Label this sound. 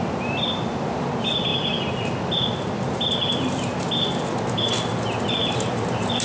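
bird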